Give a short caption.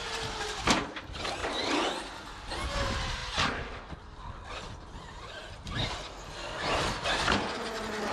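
Traxxas X-Maxx electric RC monster truck's brushless motor whining up and down in pitch, again and again, as it accelerates and slows. Heavy wind rumble on the microphone runs underneath.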